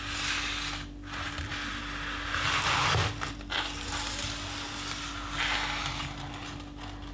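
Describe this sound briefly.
A heavy forged cleaver-style kitchen knife cutting through a cigarette pack on a wooden board: irregular crunching and crinkling as the blade crushes the pack's card, foil and cigarettes, with sharp knocks where the edge meets the board.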